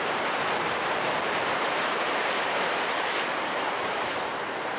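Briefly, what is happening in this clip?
Ocean surf breaking and washing below a pier, mixed with wind on the microphone.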